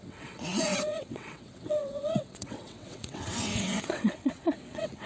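Foot pump inflating a rubber boat, giving a squeaky, pitched honk with each press, about once a second, then a pause filled with rustling and a few sharp clicks.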